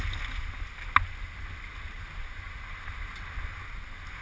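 Mountain bike riding fast down a dirt forest singletrack: a steady low rumble of tyres and bike rattle over rough ground, with wind buffeting the action camera's microphone. One sharp click about a second in.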